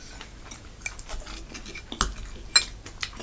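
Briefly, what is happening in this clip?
Close-up eating sounds: fried chicken and mashed potatoes being chewed, with a few sharp clicks of a metal spoon against a dish.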